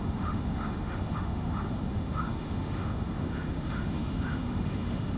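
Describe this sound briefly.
Canada geese calling in flight.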